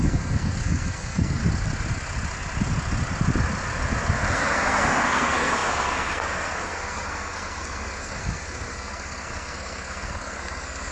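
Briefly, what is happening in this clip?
Outdoor road ambience: a car passes on the nearby road.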